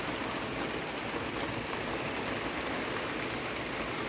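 Heavy rain falling steadily, a continuous even hiss with scattered fine drop ticks.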